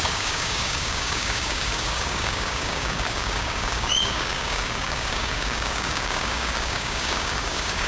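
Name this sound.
rain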